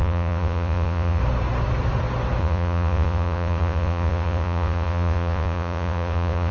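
Steady low drone of a vessel's engine, with a rush of water over it.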